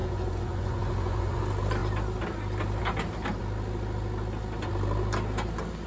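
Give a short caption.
JCB 3DX backhoe loader's diesel engine running steadily while the backhoe arm digs and swings soil.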